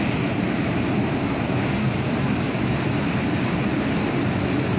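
Water gushing out of a dam's open outlet gate in a powerful jet, a loud, steady rush with a deep rumble underneath.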